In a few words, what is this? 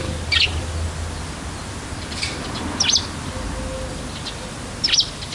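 songbird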